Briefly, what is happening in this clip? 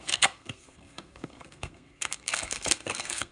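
Plastic shrink-wrap being torn off a trading-card box and crinkled, in irregular bursts of crackling rips, with the cardboard box being opened and its card packs handled.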